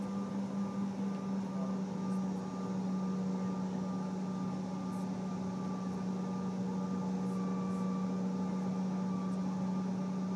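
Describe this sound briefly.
Cabin noise of a CRJ700 regional jet taxiing, heard from a seat over the wing: the rear-mounted General Electric CF34 turbofans and the air conditioning make a steady drone, with a strong low hum and a fainter high whine.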